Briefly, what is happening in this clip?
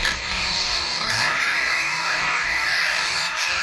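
Onboard sound of a 115cc racing motorcycle engine at high revs.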